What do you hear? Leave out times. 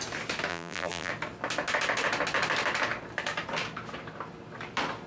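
Crinkling and crackling of a boxed cake mix's inner bag as the dry mix is poured and shaken out into a bowl.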